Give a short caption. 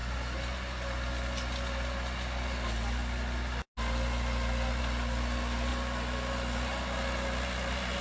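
Heavy diesel engine running steadily.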